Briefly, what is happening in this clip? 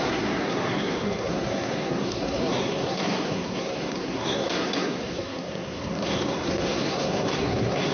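Detergent powder pouch packing machine running.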